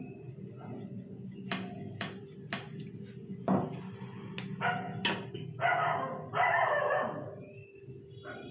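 Wooden rolling pin working paratha dough on a stone counter: three quick knocks about two seconds in and a single loud knock near four seconds. A few loud calls sound in the background later on, over a low steady hum.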